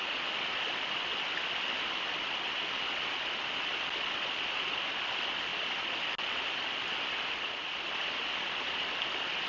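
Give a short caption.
River water rushing steadily over rocks in the shallows, an even, unbroken sound.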